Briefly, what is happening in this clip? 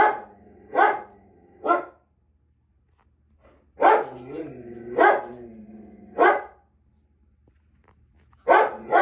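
A Belgian Malinois barking at its own reflection in a mirror, as if at another dog. Short loud barks come in bursts of one to four, about twenty in all.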